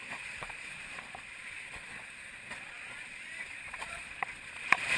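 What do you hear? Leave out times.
Whitewater rapids rushing steadily around an inflatable raft.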